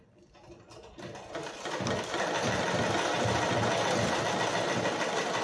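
Usha sewing machine stitching a seam. It starts about a second in, picks up speed, and then runs steadily.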